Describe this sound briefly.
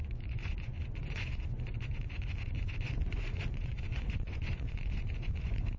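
Road and engine noise of a car driving on a snowy road, picked up by a dashcam inside the cabin: a steady low rumble with many small clicks and rattles throughout.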